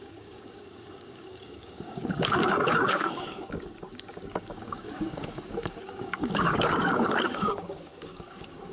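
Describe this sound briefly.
Scuba diver exhaling through a regulator underwater.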